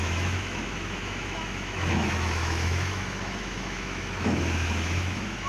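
Farm tractor's diesel engine running and revving up three times, about two seconds apart, while its hydraulic tipping trailer is raised to dump a load of sand. A steady rushing hiss of sand sliding off the trailer bed runs underneath.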